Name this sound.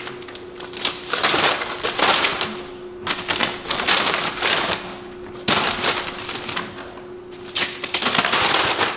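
paper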